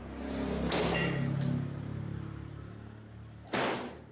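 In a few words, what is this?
whip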